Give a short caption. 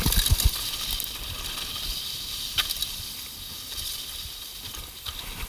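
Mountain bike rolling fast down a rocky dirt singletrack: a constant low rumble of tyres on the trail and many short knocks and rattles from the bike over bumps.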